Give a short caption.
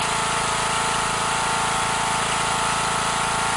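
Small Briggs & Stratton engine on a remote-control tracked mower, running steadily as the machine climbs the ramps.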